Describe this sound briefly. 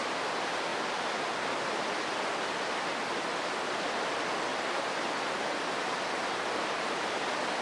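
Mountain creek in full flow, whitewater rushing over rocks in a steady, unbroken rush.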